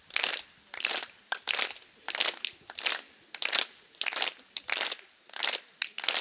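Footsteps crunching at a steady walking pace, about one and a half steps a second.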